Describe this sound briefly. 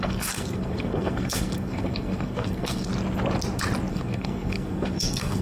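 Close-miked eating of Korean black bean noodles.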